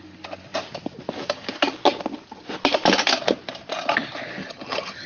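Wooden trap box being pulled out and handled, with irregular knocks, clatters and scrapes of wood.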